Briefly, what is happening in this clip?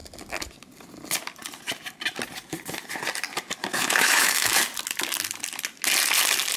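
Cardboard blind box handled and opened, with light clicks and rustles.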